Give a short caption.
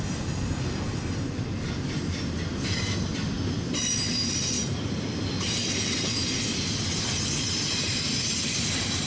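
Freight train cars rolling past, with steady high-pitched wheel squeal over the rumble of the wheels and some clickety-clack at the rail joints.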